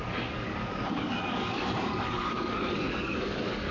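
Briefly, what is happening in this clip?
Steady drone of farm machinery: a tractor pulling a grain cart, with a John Deere combine running close alongside.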